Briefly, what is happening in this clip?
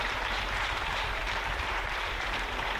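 Arena crowd applauding, a steady wash of clapping.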